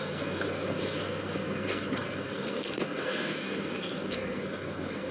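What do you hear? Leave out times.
Shallow river water running steadily over stones.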